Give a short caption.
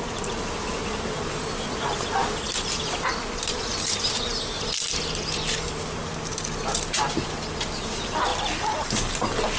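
Honeybees buzzing steadily around their hives, with scattered sharp clicks of pruning shears snipping grape bunches from the vine.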